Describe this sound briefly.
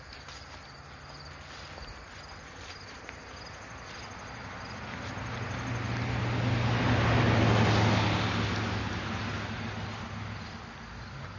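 A road vehicle passing.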